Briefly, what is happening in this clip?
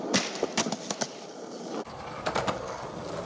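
Skateboard wheels rolling on concrete, with repeated sharp clacks of the board popping and landing tricks.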